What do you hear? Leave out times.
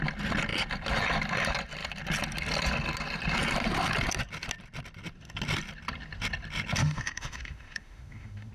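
Rustling, scraping and clicking right at the microphone, with a low rumble underneath: handling noise from the camera among dry twigs.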